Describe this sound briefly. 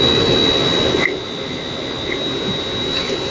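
Room humidifier running.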